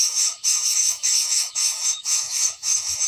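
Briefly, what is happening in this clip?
Greater coucal nestling begging.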